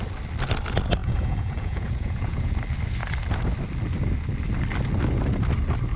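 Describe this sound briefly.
Mountain bike rolling down a dirt trail, heard from a camera mounted on its rear triangle: a steady heavy rumble of tyres and wind, with frequent knocks and rattles from the chain and frame over bumps.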